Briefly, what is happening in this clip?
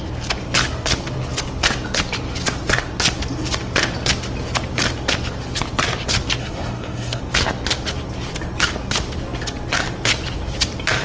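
A tarot deck being shuffled by hand.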